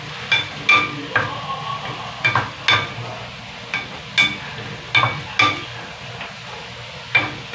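Wooden spatula stirring chicken in a stainless steel pan, knocking against the metal about ten times at uneven intervals, each knock leaving a short metallic ring.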